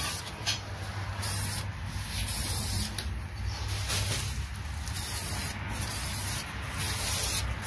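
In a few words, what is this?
spray can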